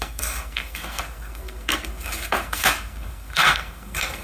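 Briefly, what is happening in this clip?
Scattered short clicks and brief rustles from handling a pair of rubber-cutting scissors and their clear plastic packaging tray on a tabletop.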